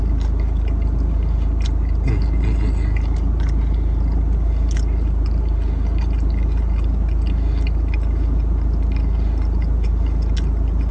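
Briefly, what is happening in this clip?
Close-up chewing of pizza: soft biting, wet mouth clicks and smacks, over a steady low hum inside the car.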